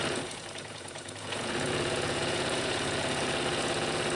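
Necchi Supernova Automatica vintage electric sewing machine stitching a zigzag. It dies away briefly about half a second in, then picks up again about one and a half seconds in and runs fast and steady.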